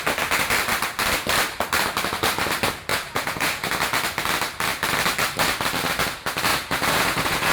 Changqing Park, Taipei City - Festivals
Traditional Festivals, The sound of firecrackers, Traffic Sound
Please turn up the volume a little. Binaural recordings, Sony PCM D100+ Soundman OKM II